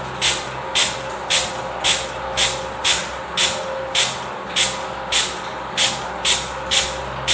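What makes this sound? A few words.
spray bottle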